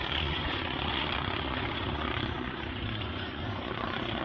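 Propeller engines of two aerobatic planes droning steadily as they climb together in formation.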